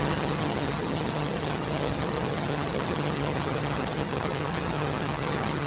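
Small waterfall cascading over boulders into a river: a steady rushing and splashing of water.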